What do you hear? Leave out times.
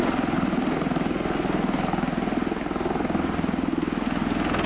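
Bell-Boeing CV-22B Osprey tiltrotor hovering in helicopter mode.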